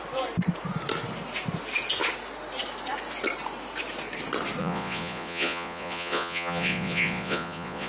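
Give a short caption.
Pickleball rally.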